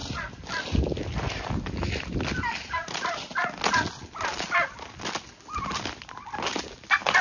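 White domestic turkeys gobbling repeatedly in short, quavering calls, over footsteps crunching on ice-crusted ground.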